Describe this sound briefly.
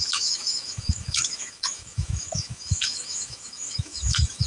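Close-miked chewing of a mouthful of rice and fried leafy greens.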